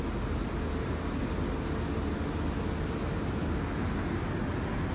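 Steady, loud machinery drone of a passenger train standing at a platform: a low hum under a broad, even rushing noise.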